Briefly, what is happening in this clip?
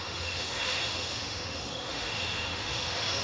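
Dassault Falcon 900EX's three Honeywell TFE731 turbofans running at low taxi power: a steady high-pitched jet whine over a low rumble.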